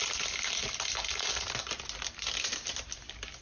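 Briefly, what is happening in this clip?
Large paper reference sheets rustling and crinkling as they are handled and shuffled.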